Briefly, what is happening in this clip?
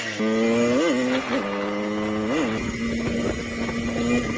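Moped engine under way as it is ridden: its pitch falls.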